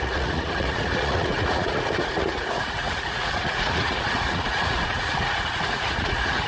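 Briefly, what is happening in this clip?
Noise of a passenger train running at speed, heard from an open coach door as a long passenger train passes the other way on the next track: a loud, dense rush of wind and wheels on rail.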